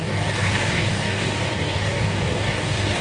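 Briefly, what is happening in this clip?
Tempe frying in hot oil in a small saucepan.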